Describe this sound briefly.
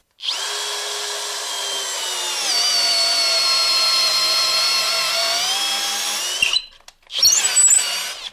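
Bosch GSB 12V-30 12-volt brushless cordless drill boring a 14 mm hole into hard walnut in low gear.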